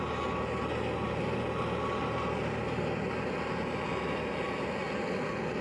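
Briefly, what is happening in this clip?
Oxy-fuel torch flame hissing steadily as it heats a crucible of silver powder to melt it, with a thin steady high tone in the hiss.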